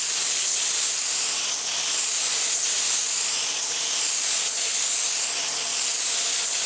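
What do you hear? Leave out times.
A SATA minijet 4400 HVLP spray gun with a 1.2 tip spraying base coat.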